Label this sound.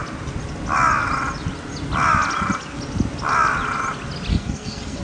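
crow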